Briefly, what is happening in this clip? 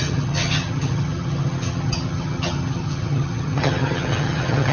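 Café room tone: a steady low hum.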